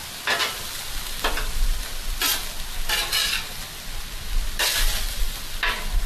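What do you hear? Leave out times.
Metal spatula scraping and turning ground beef and diced vegetables on the steel top of a Blackstone flat-top griddle, in irregular strokes, with the food sizzling steadily underneath.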